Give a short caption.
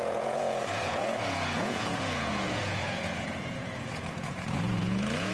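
Mega truck's engine revving hard and easing off again and again as it is driven through a dirt obstacle course.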